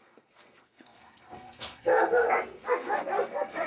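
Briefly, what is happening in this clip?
A litter of puppies jostling at a shared food dish, giving many short, high yips and barks that come in clusters with brief pauses between them.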